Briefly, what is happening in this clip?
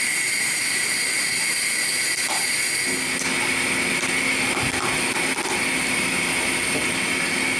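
A pot of lentil soup cooking on a gas hob with a steady hiss, and scattered light knocks and scrapes of a wooden spoon against the pot as it is stirred.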